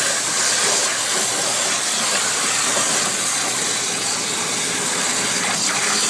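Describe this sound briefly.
Garden hose running steadily into a plastic kiddie pool, with a pit bull splashing in the water and biting at the stream.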